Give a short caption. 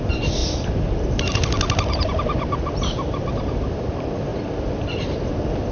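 Outdoor wildlife calls, chiefly birds, over a steady low rumble.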